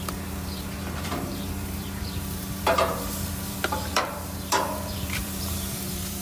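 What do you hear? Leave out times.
Raw steaks sizzling on a hot gas grill grate, with several sharp clicks of metal tongs against the grate as more meat is laid down, over a steady low hum.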